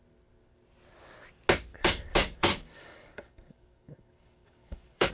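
Mortise chisel driven into a wooden board by hard mallet blows, chopping out a mortise: about four sharp whacks in quick succession about one and a half seconds in, then another quick run of whacks near the end.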